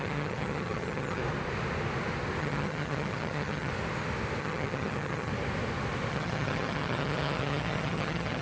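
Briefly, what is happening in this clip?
Steady rumble and water rush of a passing coastal container ship, from its eight-cylinder MaK 8L40/54 diesel and its bow wave, growing slightly louder as the ship draws level.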